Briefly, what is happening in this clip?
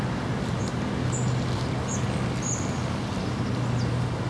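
Outdoor ambience.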